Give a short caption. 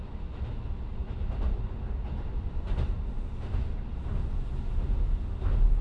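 Cab-car interior running sound of a JR Kyushu KiHa 125 diesel railcar under way: a steady low rumble from its Niigata DMF13HZ diesel engine and running gear, with wheels clicking over rail joints.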